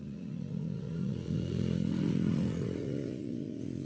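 A motor vehicle's engine running close by: a steady low drone that swells louder about one and a half seconds in, then eases slightly.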